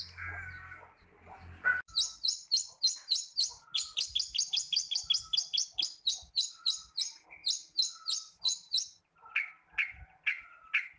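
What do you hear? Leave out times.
Long-tailed shrike (cendet) singing vigorously: fast chattering phrases of rapidly repeated sharp notes with short gaps.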